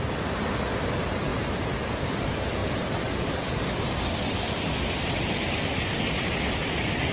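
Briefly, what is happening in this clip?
Steady rushing of river water flowing over rocks.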